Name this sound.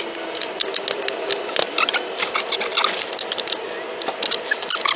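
hand tools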